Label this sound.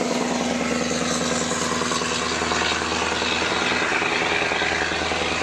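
truck engine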